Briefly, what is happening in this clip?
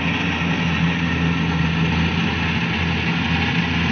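Daedong combine harvester's diesel engine and machinery running steadily while cutting rice.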